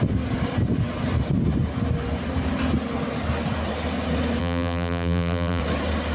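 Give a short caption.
Diesel engines of excavators and dump trucks running steadily at work, with irregular knocks and rumbles as soil is dug and loaded.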